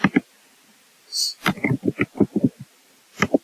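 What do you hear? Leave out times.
Computer keyboard typing: quick, irregular runs of keystrokes.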